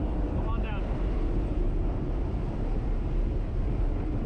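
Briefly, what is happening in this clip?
Inside a skydiving jump plane's cabin in flight, the engine and propeller drone loudly and steadily, mixed with wind rushing through the open jump door.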